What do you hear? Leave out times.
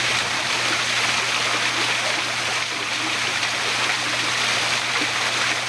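Steady rush of a small waterfall pouring into a garden koi pond.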